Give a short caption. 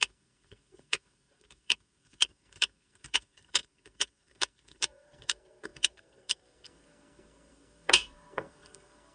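Two-rotor model Wankel engine turned over with a driver on its eccentric shaft, giving a series of sharp metallic clicks.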